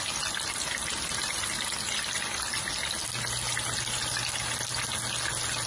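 Seekh kebabs of minced meat frying in hot oil in a pan: a steady sizzle full of small crackles and pops.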